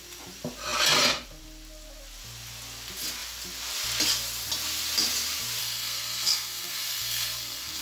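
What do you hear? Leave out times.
Goat meat frying in a metal wok, sizzling, while a metal spoon stirs it, scraping and clicking against the pan many times.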